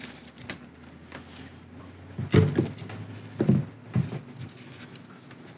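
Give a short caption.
Gloved hands working a wire at the opening of a plastic fuel tank: scattered rustling and light clicks.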